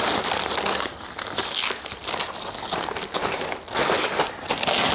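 Rustling and crinkling of a black fabric carrying bag and its packaging as hands rummage through green screen stand parts, with scattered small clicks.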